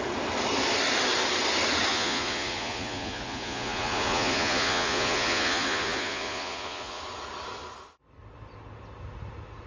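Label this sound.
train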